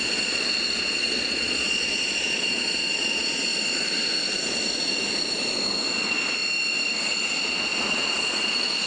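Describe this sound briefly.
The X-47B's Pratt & Whitney F100 turbofan running at taxi power, a steady high-pitched jet whine with several held tones over a rushing noise.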